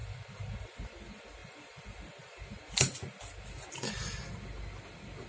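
Ballpoint pen drawing on sketchbook paper: soft rubbing of the hand on the page and a short scratchy stroke, with one sharp tick about two and a half seconds in.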